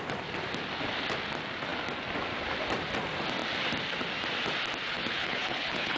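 Many fireworks shells bursting in quick succession, their pops and crackles merging into a continuous dense crackle that grows louder and hissier from about halfway through.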